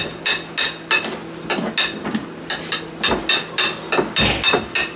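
Repeated light metallic clinks, irregular, about two or three a second, each with a brief ringing tail, over a faint steady hum.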